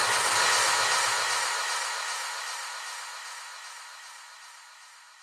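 The closing wash of noise of a house track, left after the last kick drums and fading steadily away over about five seconds, its low end gone first.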